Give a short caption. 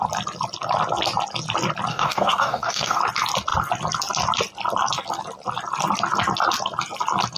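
Chicken curry simmering in a pan, the gravy bubbling with a steady stream of small, irregular pops.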